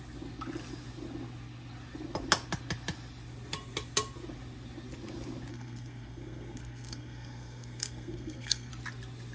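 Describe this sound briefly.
Eggs being cracked into a plastic mixing bowl.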